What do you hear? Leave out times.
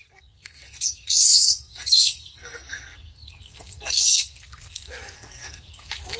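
Newborn baby monkey giving repeated shrill, high-pitched squeals in runs of short cries.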